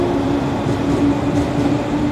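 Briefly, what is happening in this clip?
A JR 115-series electric train pulls away. Its motor whine rises in pitch as it gathers speed, and the sound grows louder as the cars pass close by.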